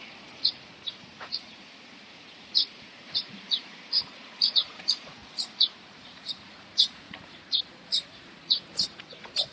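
A bird chirping over and over in short, high notes, a few at first and then two or three a second from about two and a half seconds in.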